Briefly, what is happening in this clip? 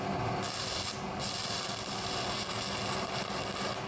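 Stick (MMA) arc welding.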